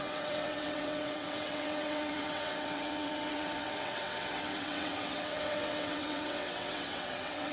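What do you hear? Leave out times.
ATC wood CNC router with a 1325 bed cutting a wood sheet: its spindle runs with a steady whine over the rushing noise of the dust extraction at the cutting head.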